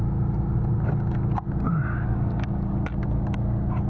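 A steady, loud mechanical hum with a low drone, like a running motor, under several light clicks and taps from handling wires and tools.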